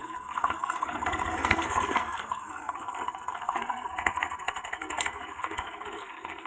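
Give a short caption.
Swaraj 744 tractor's three-cylinder diesel engine working under load while pulling a two-bottom mouldboard plough.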